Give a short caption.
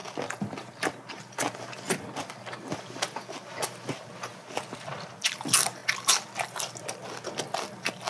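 Close-miked chewing and crunching of grilled pork belly wrapped in fresh lettuce and leaf vegetables.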